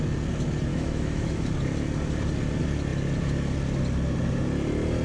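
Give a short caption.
ATV engine running under way on a rough dirt trail, its pitch rising and falling with the throttle.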